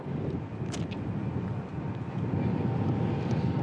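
Steady low outdoor rumble with wind on the microphone, and a short hiss about a second in.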